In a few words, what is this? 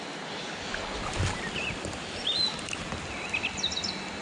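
bird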